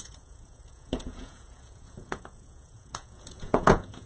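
Scattered rustles and clicks of stiff deco mesh ribbon being handled and worked into a wreath board, with a louder cluster of rustling near the end.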